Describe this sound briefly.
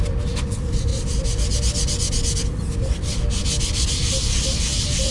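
Fine-grit sanding pad rubbed quickly back and forth over the painted body of a tricorder prop, smoothing the paint towards a polish: a rasping hiss in rapid strokes.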